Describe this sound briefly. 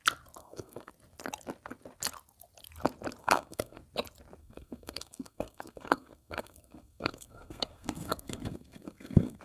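Person chewing chunks of chalk close to a microphone: a continuous, irregular run of crunches and crackles.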